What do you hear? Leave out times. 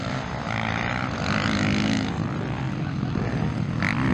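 Motocross dirt bikes racing, several engines revving up and down again and again as riders pass, shift and accelerate out of the corners, the sound swelling and fading as bikes come by.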